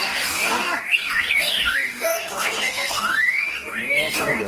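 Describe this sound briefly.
White-rumped shama singing continuous, varied phrases of quick rising-and-falling whistled notes, with other birds singing over it at the same time.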